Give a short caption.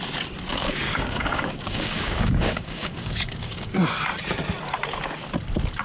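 Irregular clicks, knocks and scuffs of someone moving over granite boulders and dry brush, with handling knocks from the rifle-mounted camera and gear.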